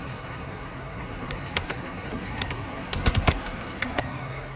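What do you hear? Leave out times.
A steady low hum with hiss.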